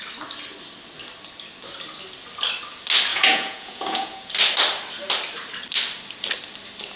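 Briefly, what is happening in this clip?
Water splashing and dripping as raw chicken legs are washed by hand in a metal basin.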